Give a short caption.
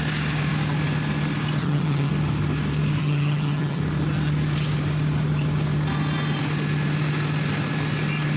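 A steady low machine hum under even background noise, with no clear strikes or changes.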